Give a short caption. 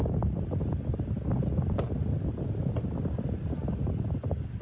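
Steady low rumbling air noise, like a fan blowing, with scattered small clicks and taps as fingers press and handle an ASUS X543UA laptop keyboard.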